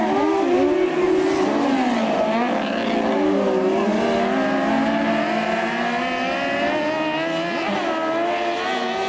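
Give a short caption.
Several open-wheel dirt-track race cars running hard around the oval. Their engines overlap and rise and fall in pitch as they go into the turns and come back on the throttle.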